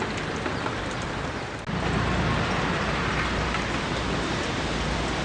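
Steady rain falling, with scattered drops ticking. A little over one and a half seconds in, it gets slightly louder and deeper.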